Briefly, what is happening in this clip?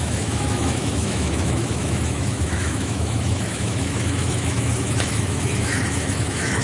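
Marinated meat sizzling on a hot stone slab: a steady hiss with small crackles, over a low rumble.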